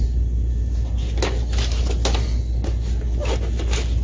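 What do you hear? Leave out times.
Handling noise of a plastic projector case: scattered clicks and scrapes as a screwdriver works a screw and the projector is turned over on the bench.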